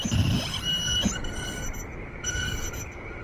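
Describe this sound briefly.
Contact-miked pane of glass played with the lips and run through effects pedals and an amplifier, giving high, stacked squealing tones in short bursts over a rough low rumble.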